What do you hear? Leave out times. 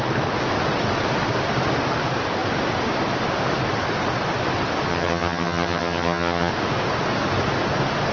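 A waterfall cascading over rock ledges into a stream: a steady, even rush of falling water.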